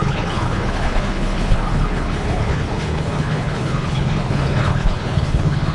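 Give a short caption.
Street traffic in a narrow lane.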